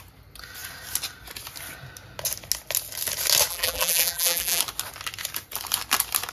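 Clear plastic packaging sleeve and paper sheets crinkling and rustling in irregular crackles as rub-on transfer sheets are handled and put back into the sleeve; the loudest crackles come a little past the middle.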